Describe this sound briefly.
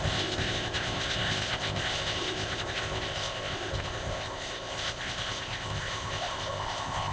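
Dense, steady industrial noise drone with a low pulsing throb underneath and a few held tones above it: a dark-ambient noise soundtrack.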